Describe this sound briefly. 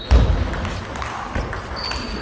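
Table tennis rally: the ball clicks in quick succession off the bats and the table.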